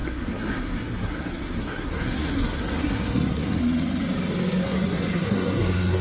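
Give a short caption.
Steady low rumble of wind and road noise on a camera carried by a moving bicycle.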